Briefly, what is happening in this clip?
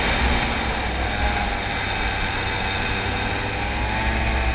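Racing go-kart engine at full throttle.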